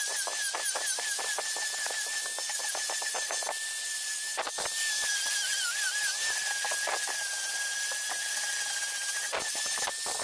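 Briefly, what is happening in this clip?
Angle grinder with a sanding disc working the rough bark edge of a birch bowl spinning on a wood lathe: a steady high whine that wavers and dips briefly in pitch as the disc bites, with a hiss and scattered ticks and a few sharper clacks from the uneven edge striking the disc.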